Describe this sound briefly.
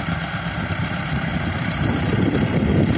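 Massey Ferguson 385 tractor's diesel engine running steadily, growing gradually louder through the stretch.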